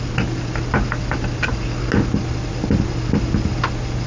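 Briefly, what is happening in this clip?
Small irregular clicks and taps of screws being started into a PC case fan's mounting holes with a screwdriver.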